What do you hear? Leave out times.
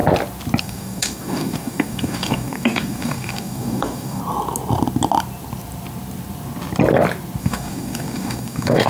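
Close-up mouth sounds of soft compressed cotton candy being chewed.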